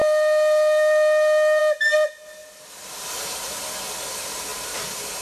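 Whistle of a Bulleid Battle of Britain class steam locomotive, No. 34052, giving one long steady blast of about two and a half seconds and then a short second toot. Steam goes on hissing from around the locomotive's cylinders and wheels after the whistle stops.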